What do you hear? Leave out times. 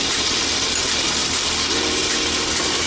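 Butter melting and sizzling in a hot nonstick skillet on an electric coil burner: a steady hiss with scattered small pops and crackles.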